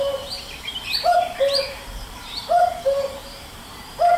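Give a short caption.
Common cuckoo giving its classic 'cuck-oo' call, a higher note falling to a lower one.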